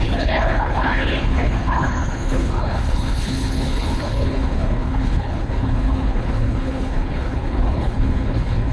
新竹火車站, East Dist., Hsinchu City - in the station platform
in the station platform, Station information broadcast